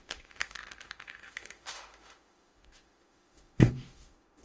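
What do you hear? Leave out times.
Hands handling plastic markers on a sheet of paper.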